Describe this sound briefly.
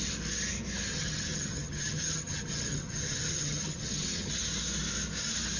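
Hands handling and rubbing thin artist tissue paper over an acrylic-inked gel printing plate.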